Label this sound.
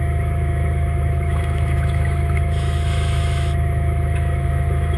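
underwater scooter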